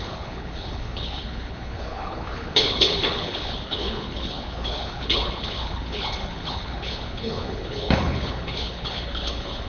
Ln., Aiguo E. Rd., Zhongzheng Dist., Taipei City - Cooking stall
Collection of residential floor plaza, Cooking stall, Sony PCM D50 + Soundman OKM II
中正區 (Zhongzheng), 台北市 (Taipei City), 中華民國, 4 June 2012, ~18:00